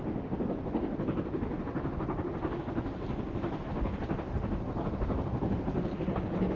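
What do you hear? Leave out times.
GWR 4200-class 2-8-0 tank locomotive passing under steam with a goods train, its wagon wheels clattering over the rail joints.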